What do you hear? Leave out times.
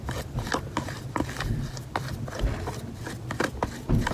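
A spoon stirring wet instant snow powder in a plastic tub.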